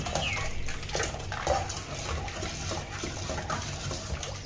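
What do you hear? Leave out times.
A ladle stirring a watery sattu drink with crushed ice in a stainless steel bowl: liquid sloshing with scrapes and clinks against the metal.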